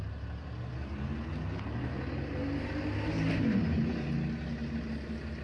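A vehicle engine running with a steady low hum; an engine note rises in pitch and loudness to a peak about three and a half seconds in, then drops away.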